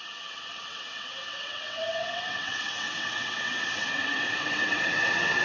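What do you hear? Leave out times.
Hankyu 9000 series electric train accelerating away from a station stop. Its motor whine rises in pitch and grows steadily louder as the cars pass close by.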